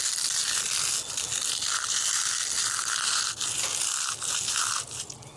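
A lump of carbonized Star Crunch snack cake, turned to brittle charcoal, crushed and ground between bare hands: a continuous dry crunching and crackling of crumbling char that dies away near the end.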